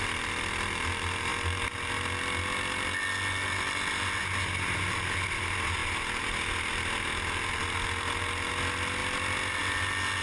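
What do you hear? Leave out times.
Racing kart's small single-cylinder engine running hard under race load, its pitch climbing and falling back again and again as the kart accelerates down each straight and lifts for each turn, over a steady rush of noise.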